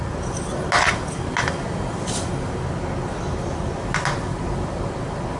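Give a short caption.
A steel ladle clicking and tapping lightly against a plastic idli mold and the batter bowl as thick batter is spooned into the cups, about five small taps over a faint steady room hum.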